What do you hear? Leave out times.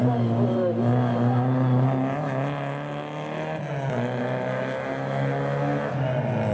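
Rally car engines revving hard through the gears, their pitch climbing and dropping again and again as the cars brake, slide through a corner and accelerate away.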